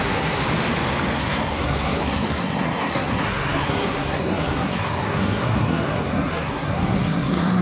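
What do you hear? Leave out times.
GAZelle Next minibus engine running steadily at a stop, with street traffic hissing past.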